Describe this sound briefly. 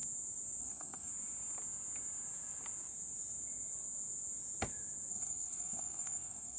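Crickets trilling steadily at a high pitch in a continuous night chorus.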